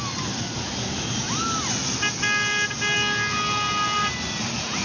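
A horn toots about two seconds in: two short blasts and then one steady held note of about a second and a half, over loud, steady background noise.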